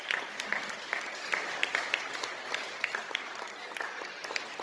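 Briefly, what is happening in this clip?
Applause: many hands clapping in quick, irregular claps throughout.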